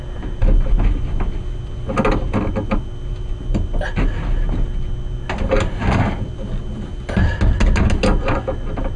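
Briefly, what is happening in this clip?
Channel-lock pliers clicking and scraping on brass supply-line fittings as a water hammer arrestor is tightened onto a washing-machine valve.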